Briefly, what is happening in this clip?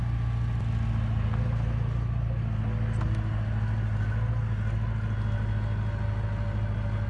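Small crawler bulldozer's diesel engine running steadily, a low even drone, as the machine pushes loose soil.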